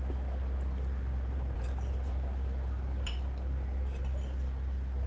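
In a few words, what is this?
cutlery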